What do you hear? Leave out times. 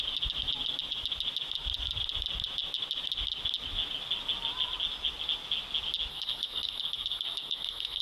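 Frogs calling in a chorus: a steady, high-pitched, rapidly pulsing trill that goes on without a break, over a low rumble that comes and goes.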